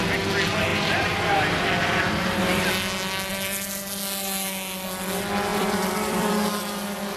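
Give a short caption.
Several four-cylinder stock car engines running on a short oval track, their pitch rising and falling as cars pass.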